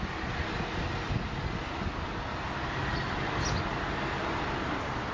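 Steady rumbling outdoor background noise with a few faint, short chirps from a male house sparrow scattered through it, the last near the end.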